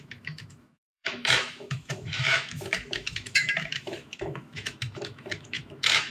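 Computer keyboard being typed on: quick, uneven runs of key clicks, with a short pause about half a second in and the typing stopping just before the end.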